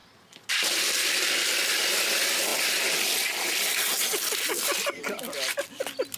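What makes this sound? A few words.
longboard slide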